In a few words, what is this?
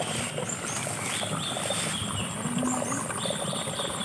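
animal calls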